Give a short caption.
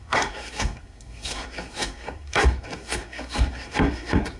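Chef's knife slicing a red bell pepper on a plastic cutting board, the blade knocking against the board with each cut.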